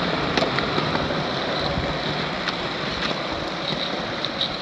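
Skateboard wheels rolling over a concrete court: a steady rolling rumble with a few light clicks now and then.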